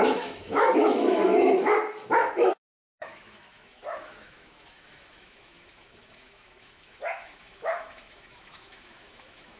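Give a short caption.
Dog barking.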